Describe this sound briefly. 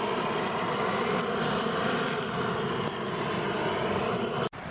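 Handheld butane blowtorch flame hissing steadily.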